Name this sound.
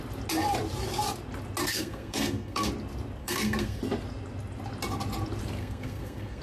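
wok stirring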